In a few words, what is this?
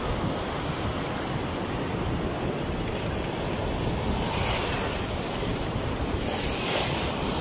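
ocean waves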